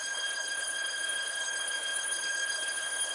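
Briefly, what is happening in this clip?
Tanker truck's on-board compressor running steadily, a constant high whine over a rushing hiss, building air pressure in the tank trailer so the load can be blown out under pressure.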